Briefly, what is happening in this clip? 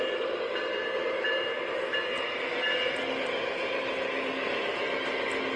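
Model Amtrak diesel train rolling past on its track, a steady rumble of wheels and motor.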